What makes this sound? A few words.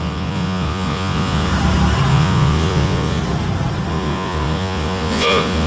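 workbench clinks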